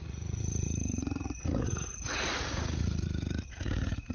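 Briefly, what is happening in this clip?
A big cat's low, rasping growls, several swelling and fading in turn.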